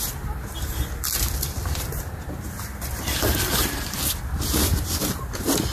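Cardboard being handled and laid into a raised bed: scattered rustles, scrapes and clicks over a steady low rumble.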